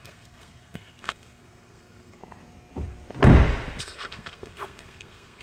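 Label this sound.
car door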